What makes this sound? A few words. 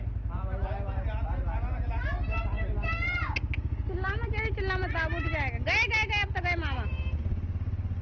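motorcycle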